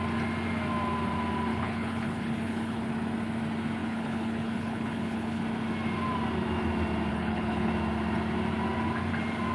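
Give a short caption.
Tracked excavator's diesel engine running steadily close by.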